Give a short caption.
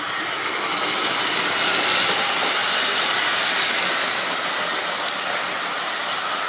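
Model railway train running on its track.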